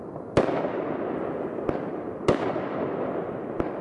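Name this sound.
firework cake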